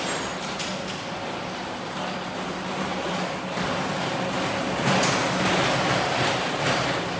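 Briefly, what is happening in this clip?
BT RSS 1200 electric reach truck on the move.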